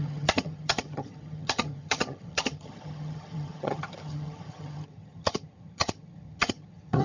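Pneumatic brad nailer firing nails into pine boards: about ten sharp shots in quick groups of two or three. About a second before the end a louder steady noise takes over.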